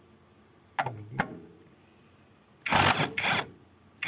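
A wrench undoing the front strut's top-mount nuts on the strut tower: two sharp clicks about a second in, then short bursts of rapid metallic clatter around three seconds in and again near the end.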